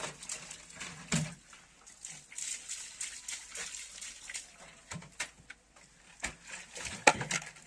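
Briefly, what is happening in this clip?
Liquid poured and sloshing out of a plastic jerrycan, with a shovel scraping and knocking in wet soil.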